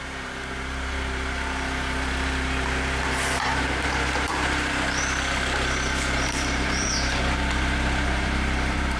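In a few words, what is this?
engine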